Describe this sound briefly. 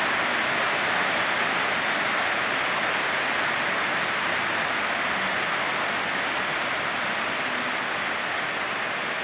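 Heavy rain falling steadily on corrugated metal roofs and foliage: a dense, even hiss that slowly gets quieter.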